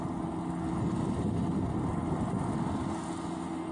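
Kubota L4508VN tractor's 2.2-litre four-cylinder V2203 direct-injection diesel running steadily under load, pulling a rotary tiller through flooded mud. It grows louder about a second in, then eases back.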